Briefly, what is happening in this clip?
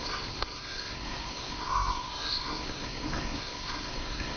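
Frogs and insects calling over a steady low rumble.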